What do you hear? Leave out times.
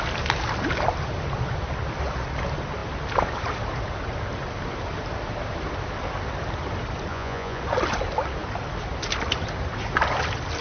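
Shallow river running over stones: a steady rush of flowing water.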